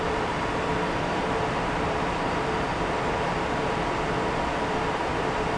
Standing in a server room listening to the fan noise.
Wuppertal, Germany, 1 August